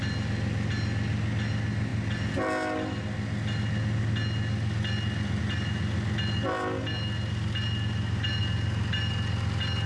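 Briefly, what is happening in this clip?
Norfolk Southern freight train's diesel locomotives running steadily as the train approaches and its lead units roll past.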